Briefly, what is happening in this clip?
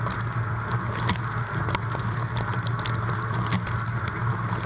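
Dishwasher running mid-wash, heard from inside the tub: the wash pump hums steadily while water sprays and splashes over the dishes, with scattered sharp ticks of droplets striking.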